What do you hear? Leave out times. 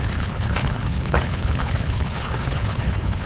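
Rain falling steadily, with scattered sharp taps of individual drops close by, over a low rumble.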